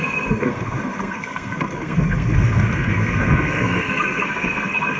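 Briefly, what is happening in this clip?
Scuba regulator breathing heard underwater.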